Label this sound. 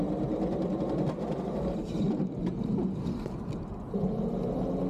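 electric motor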